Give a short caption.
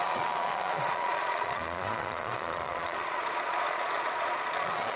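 Lagun 3516 CNC vertical machining center running.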